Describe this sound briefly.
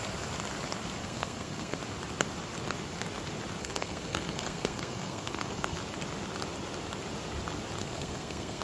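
Steady rain falling on grass and leaves, a constant hiss with many separate drops ticking irregularly through it.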